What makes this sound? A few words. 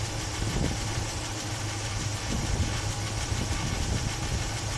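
car engine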